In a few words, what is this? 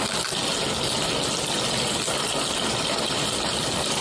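hiss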